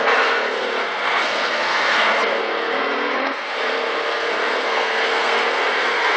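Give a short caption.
Dual-sport motorcycle engine running while riding, its note rising and falling with the throttle.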